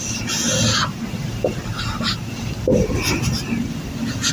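Marker pen drawing on a whiteboard: faint rubbing strokes as the sides of a triangle and corner letters are drawn, with two light taps in the middle.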